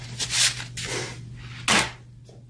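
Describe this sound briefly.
Paper instruction booklets and cardboard packaging being handled and set down: scattered rustles and light knocks, with one sharp knock.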